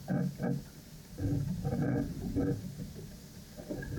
Indian Camp Creek Park, Foristell, Missouri, USA - Indian Camp Creek Fence
Contact mic recording from a wood plank fence that sits in a clearing capturing the sound of vegetation scraping its surface when the wind gusts
11 September 2021, ~15:00